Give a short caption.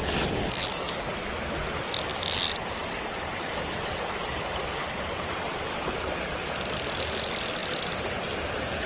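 Shallow creek water running over a gravel bed, a steady rushing.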